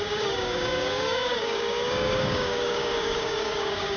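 Racing quadcopter's brushless motors and propellers whining, several close pitches wavering up and down and crossing as the throttle changes.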